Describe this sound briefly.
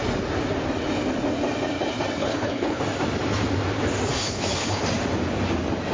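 Double-stack intermodal container train passing at close range: steady rumble of the well cars' wheels on the rails, with bursts of high-pitched wheel squeal.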